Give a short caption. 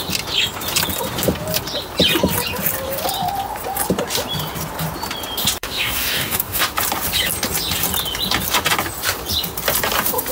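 Rustling and scratching in dry hay as a young rabbit moves about a wooden hutch, with scattered sharp clicks and knocks.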